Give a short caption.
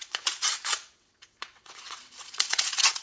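Kraft-paper parts envelope crinkling and rustling in irregular crackles as it is handled and its flap pulled open.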